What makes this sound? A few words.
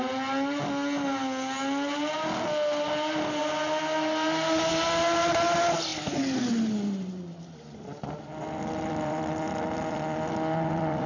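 rotary engine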